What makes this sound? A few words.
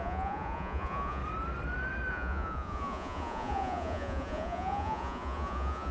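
siren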